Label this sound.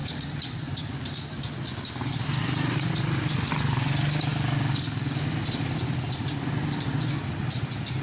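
motorcycle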